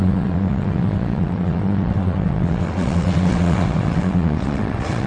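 Outdoor traffic noise with a vehicle engine running nearby, a steady low hum that fades out about four and a half seconds in.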